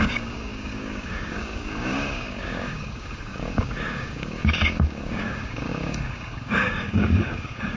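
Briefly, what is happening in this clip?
Dual-sport motorcycle engine running at low trail speed, its pitch rising and falling with the throttle.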